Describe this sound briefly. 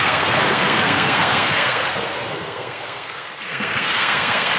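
Ocean surf.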